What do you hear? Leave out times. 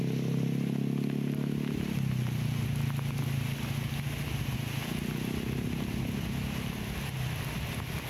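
Heavy tropical rain pouring onto lake water, a dense steady hiss.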